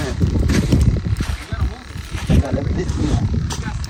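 Voices talking over a low, irregular rumble of wind buffeting the microphone.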